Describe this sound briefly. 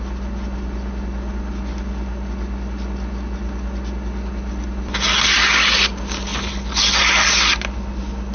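Freshly sharpened knife blade slicing through a glossy paper advertising flyer, a paper-cutting test of the edge's sharpness.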